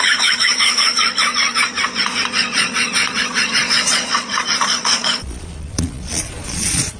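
Rapid, rhythmic rasping of a cat's paws scratching and pawing at a child-locked microwave door, about five strokes a second over a steady low hum, cutting off about five and a half seconds in. A few faint clicks follow.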